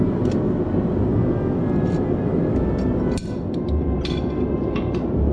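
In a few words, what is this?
hammer on anvil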